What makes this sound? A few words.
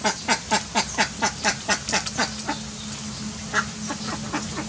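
duck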